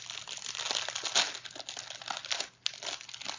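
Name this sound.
plastic wrapper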